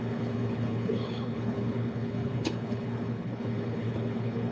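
Steady electrical hum of running refrigeration machinery. Two light metallic clicks come about two and a half seconds in as copper tubing is handled among the unit's lines.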